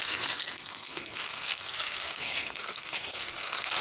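Dry fallen leaves crackling and rustling in quick, irregular crackles as someone rummages and steps through the leaf litter.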